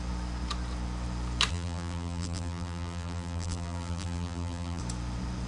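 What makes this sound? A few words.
computer keyboard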